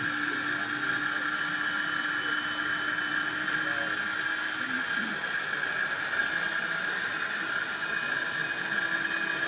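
Radio-controlled model tipper trucks' electric hydraulic pumps giving a steady hissing whine as the dump trailers are raised to tip their loads, with a fainter low hum that stops about halfway through and comes back near the end.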